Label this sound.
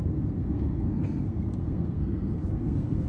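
airliner engine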